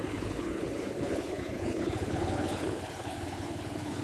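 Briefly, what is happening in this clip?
Motorbike engine running while being ridden along a street, with wind buffeting the microphone.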